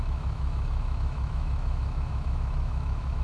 Soundscapes > Nature
Attempt to drill for new water well next door